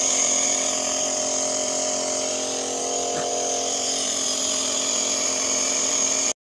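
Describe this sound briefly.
Compressor nebulizer's small electric motor running with a steady buzzing hum as it turns medicine into mist for the face mask.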